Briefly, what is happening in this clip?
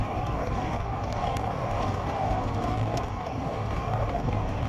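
Steady rush of wind buffeting a road bike's camera microphone at about 45 km/h, mixed with the hum of tyres rolling on asphalt.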